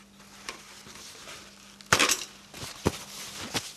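Kitchen clatter: a sharp burst of knocks about two seconds in, then several lighter knocks, as kitchen items are handled on a countertop. A faint steady hum runs underneath.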